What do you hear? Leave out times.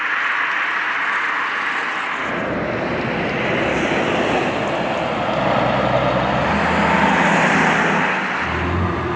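Road traffic passing on a highway.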